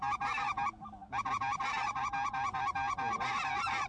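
Rapid, overlapping goose honking, many honks a second, with a short break about a second in.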